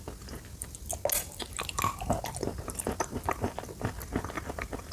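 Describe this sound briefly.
A person biting and chewing hard chunks coated in a thick wet paste: a run of crunching bites and cracks with chewing between them.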